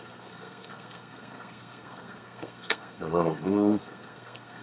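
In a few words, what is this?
rotary tool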